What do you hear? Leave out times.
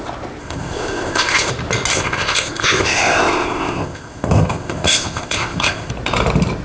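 Light, irregular clicks and taps with some rubbing as a metal ceiling fan mounting bracket and its wires are handled against the ceiling box.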